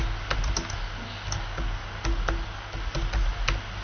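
Computer keyboard being typed on: about ten light key clicks in short, irregular runs as a line of text is entered.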